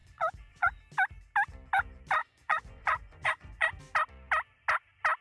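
Turkey yelps on a hand-cupped mouth call: a long, evenly paced run of about fourteen loud notes, roughly three a second, each breaking from a high note down to a lower one.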